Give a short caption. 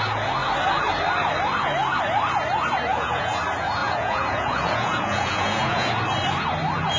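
Several emergency sirens sounding at once, overlapping and rapidly rising and falling.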